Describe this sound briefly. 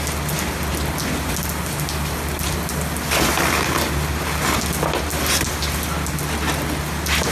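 Steady rain patter, a constant hiss dotted with fine ticks.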